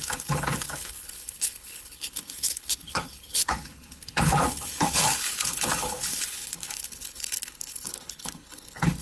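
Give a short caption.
Onions sizzling in a frying pan on a portable gas stove, with the sharp clicks and scrapes of a fork stirring them and lifting them onto a plate.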